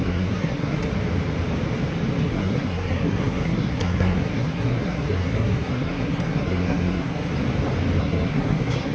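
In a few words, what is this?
kitchen ventilation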